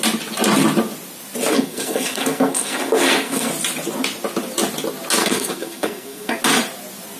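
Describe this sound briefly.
Scattered rustling and light clicks of wires and small metal fan parts being handled on a workbench.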